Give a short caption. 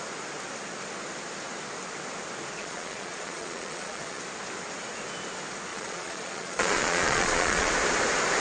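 Heavy rain falling steadily, a dense hiss.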